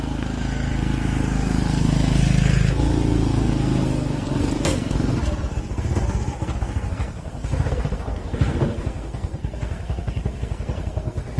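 Small motorbike engine running as the bike rides up close, getting louder until it cuts off suddenly about two and a half seconds in. After that, an irregular mix of background noise with indistinct voices.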